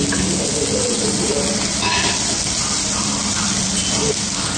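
Chopped onions sizzling in hot oil on a dosa tawa: a steady frying hiss, with one brief knock about two seconds in.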